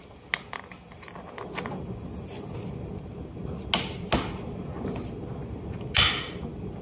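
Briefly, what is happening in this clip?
Handling of a metal jar lid and a Simple Spread plastic lid-mounted knife on a countertop. Soft rubbing and fiddling comes first.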